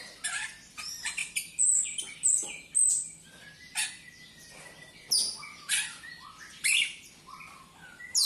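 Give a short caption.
Caged jalak rio-rio (myna) singing in full voice.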